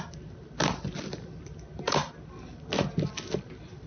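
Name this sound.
slime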